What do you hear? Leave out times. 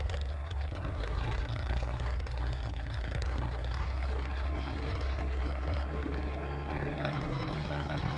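Arctic Cat ATV engine running under way.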